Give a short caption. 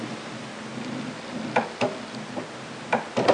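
Epson Stylus S22 inkjet printer running its power-on initialisation.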